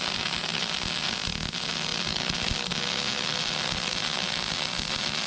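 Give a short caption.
Lincoln Power MIG 260 welding a bead with .035 solid wire under argon/CO2 shielding gas on quarter-inch steel at 21 volts and 370 inches per minute wire speed.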